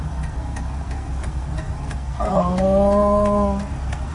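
A woman's drawn-out groaning whine, held for about a second and a half from about halfway in, while she rubs something out of her eye. Under it is the steady low hum of the car's idling engine.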